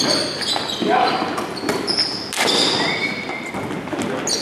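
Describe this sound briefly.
Basketball being dribbled and bounced on a hardwood gym floor, with sneakers squeaking and players shouting indistinctly, all ringing in the gym's echo.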